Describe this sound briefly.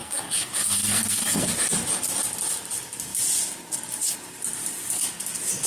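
Markers colouring on paper close to the microphone.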